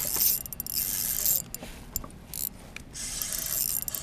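Fishing reel being cranked in two short spells with a brief pause between, its gears whirring and clicking as line is retrieved to work a drop-shot rig slowly along the bottom.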